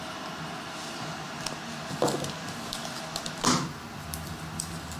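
A few light clicks and taps of a hard plastic graded card slab and a marker being handled on a desk mat, the two loudest knocks about halfway through and near the end, over a faint steady room hum.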